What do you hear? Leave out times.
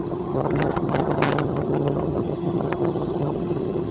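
Jet airliner engines running with a steady whine over a rushing hiss.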